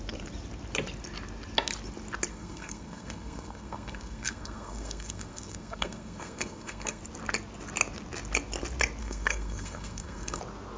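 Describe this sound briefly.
Close-miked biting and chewing of an open sprat sandwich with cream cheese, lettuce and pickled cucumber: irregular wet mouth clicks and crunches.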